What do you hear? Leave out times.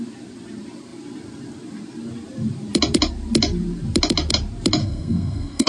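Smart meter's microwave radio transmissions made audible through an RF meter's speaker.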